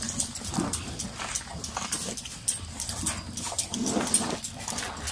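Brahman cow munching chopped banana trunk from a plastic feed tub: a stream of crisp, wet crunching clicks as it chews.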